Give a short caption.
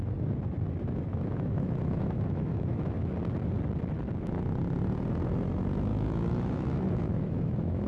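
Motorcycle cruising at highway speed: a steady engine hum mixed with heavy wind noise on the microphone.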